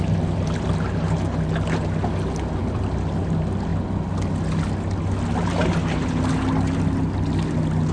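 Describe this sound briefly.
Harbour tour boat's engine running with a steady low drone, with water swishing and splashing along the hull.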